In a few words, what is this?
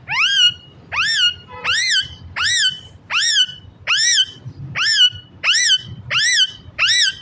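parakeet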